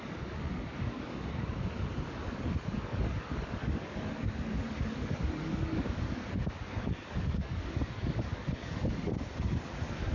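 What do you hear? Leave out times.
Strong wind buffeting the phone's microphone in irregular gusts, over the steady wash of breaking surf.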